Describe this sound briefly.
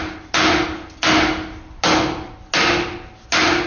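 Steady hammering.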